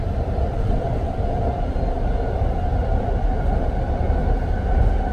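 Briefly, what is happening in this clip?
A BART Fleet of the Future train running, heard from inside the car: a steady rumble with a whine that rises slowly in pitch as the train gathers speed.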